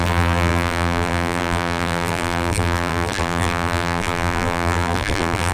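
Marinated pork rinds sizzling faintly on a homemade rebar grill, with a few sharp clicks of chopsticks against the grate and dishes, the loudest about five seconds in.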